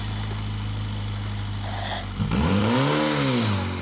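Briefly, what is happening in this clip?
Portable fire pump's engine running at idle.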